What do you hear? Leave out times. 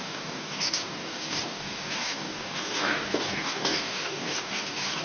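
Pens scratching on paper on clipboards as two people write.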